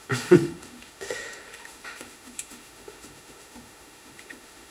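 Knife and hands working a pike fillet on a cutting board: light ticks, taps and scraping of handling. Two louder short breathy noises come about half a second and just over a second in.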